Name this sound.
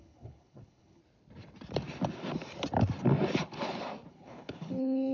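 rustling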